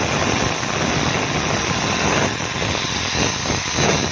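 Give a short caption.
Angle grinder with a thin abrasive cutting disc running and cutting into the steel shell of a hermetic A/C compressor, a steady high whine with grinding noise.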